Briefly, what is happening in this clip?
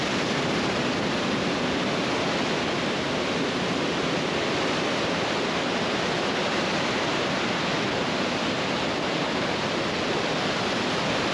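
Ocean surf breaking and washing up a sandy beach: a steady rush of waves that swells a little now and then as a wave breaks.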